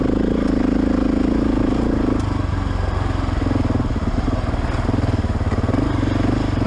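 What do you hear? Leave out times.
KTM 690's single-cylinder four-stroke engine running under way on a dirt trail.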